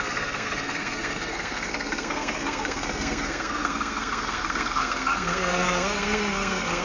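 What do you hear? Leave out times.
Farm tractor's diesel engine running steadily.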